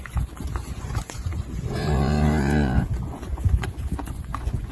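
Dairy cow mooing once, a single call of about a second that comes about two seconds in, over scattered short knocks.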